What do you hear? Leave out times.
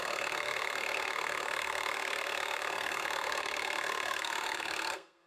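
Cordless drill running steadily under load as it drives the gearbox of a Forstreich TR30AQ mechanical felling wedge, jacking a back-leaning spruce over.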